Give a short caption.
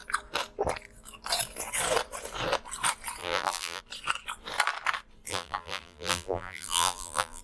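Close-miked biting and chewing of thin ice sheets with pomegranate seeds frozen in them: a steady run of sharp cracks and crunches, with louder bites now and then.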